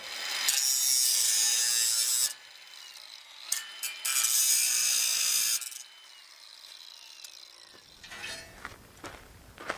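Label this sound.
angle grinder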